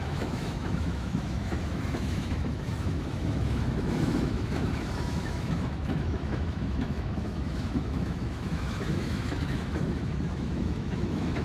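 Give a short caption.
Freight train cars rolling past.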